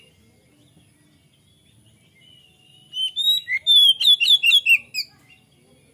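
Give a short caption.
Oriental magpie-robin (kacer) singing loud phrases of quick, clear, ringing notes.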